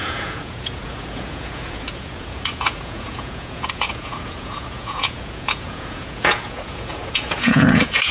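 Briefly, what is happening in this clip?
Steel parts of a 1911A1 pistol being reassembled by hand: scattered metal-on-metal clicks and clinks.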